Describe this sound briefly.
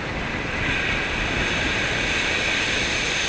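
Steady rushing hiss of surf breaking and drawing back on a shingle beach, mixed with wind, which buffets the microphone with a low rumble.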